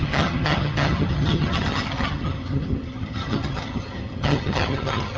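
Demolition excavators working a pile of concrete rubble: engine rumble under rapid, irregular metallic clanks and clattering debris. The clanks thin out in the middle and pick up again near the end.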